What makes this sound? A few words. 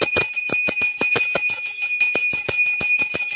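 hand bell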